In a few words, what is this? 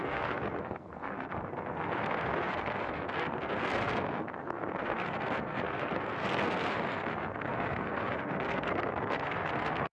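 wind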